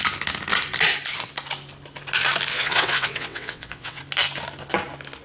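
Clear plastic packaging crinkling and crackling as a broadhead is worked out of its tight plastic sleeve by hand, with a quick run of sharp clicks and rustles.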